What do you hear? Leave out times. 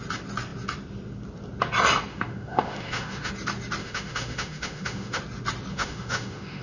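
Chef's knife chopping a white onion on a plastic cutting board.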